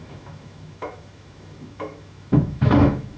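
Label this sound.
longcase clock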